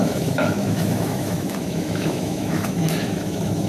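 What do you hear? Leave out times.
Wooden spoon stirring a thick potato and meat stew in an aluminium pot, scraping the bottom to keep the food from burning and sticking, over a low sizzle of the food frying against the hot pot. A few light knocks of the spoon against the pot.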